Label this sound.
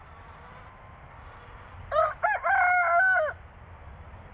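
rooster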